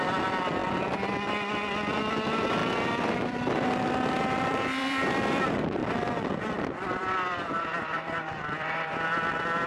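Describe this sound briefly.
Onboard sound of a 100cc two-stroke racing kart engine at full throttle. Its pitch climbs along the straights and falls back as the driver lifts off for corners.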